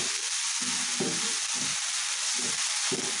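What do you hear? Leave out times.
Chopped chivai greens sizzling in hot oil in a metal kadhai on medium heat while a wooden spatula stirs and turns them.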